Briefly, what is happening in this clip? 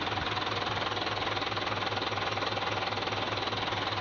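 1996 Mitsubishi Fuso Canter fire truck's engine idling steadily, with a constant low hum.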